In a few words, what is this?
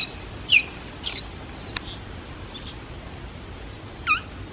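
animal call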